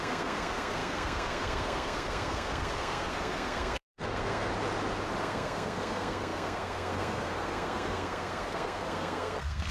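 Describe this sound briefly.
The Kern River in flood, running high and fast.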